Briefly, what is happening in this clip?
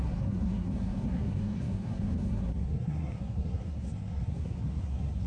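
Cars driving past on a street: a loud, low, steady rumble of engines and traffic.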